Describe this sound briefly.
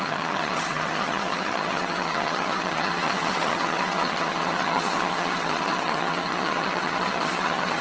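A fire engine's engine and pump running steadily with a low hum, feeding the hoses.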